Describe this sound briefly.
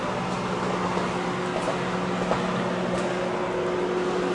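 Steady machine hum with a constant low drone and hiss, and a few faint ticks.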